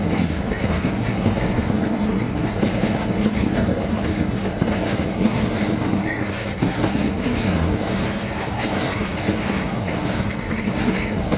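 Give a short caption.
Intermodal freight train's container wagons rolling past: a steady rumble with the clatter of wheels over the rails, and high-pitched wheel squeal that comes and goes.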